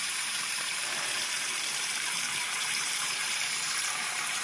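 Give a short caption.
Tap water running steadily into a sink, an even, continuous hiss.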